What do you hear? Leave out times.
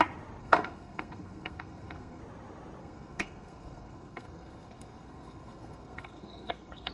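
Plastic Meccano parts clicking and clacking as they are handled and bolted together by hand.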